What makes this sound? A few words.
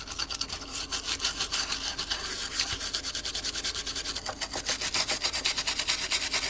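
brush scrubbing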